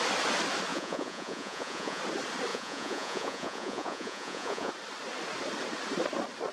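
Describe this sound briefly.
Niagara Falls pouring over the brink.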